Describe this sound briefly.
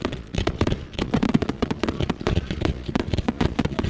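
Fireworks finale.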